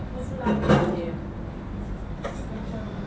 Woman talking in kitchen - Yamas
Woman working in a kitchen
16 November 2012, 21:04